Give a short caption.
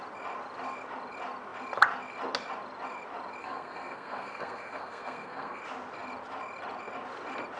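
Insects chirping steadily, with a few sharp taps.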